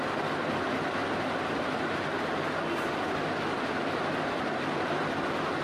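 Steady background hiss of room noise with no distinct events, apart from one faint tick about halfway through.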